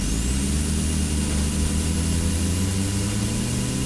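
Car engines running with a steady low drone, with a faint high whine that rises over the first second and then holds.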